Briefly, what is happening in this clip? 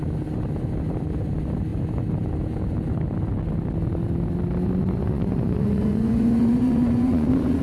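1999 Kawasaki ZX-6R inline-four engine running at road speed, with wind noise on the microphone.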